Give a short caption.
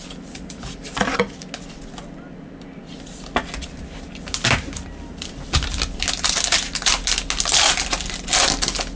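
Trading cards handled with gloved hands: cards sliding and flicking against each other, with paper-and-foil rustling and crinkling that comes in scattered bursts.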